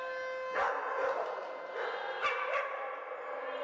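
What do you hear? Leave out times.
Several dogs howling together, with sharp yips and barks throughout, set off by an outdoor warning siren test.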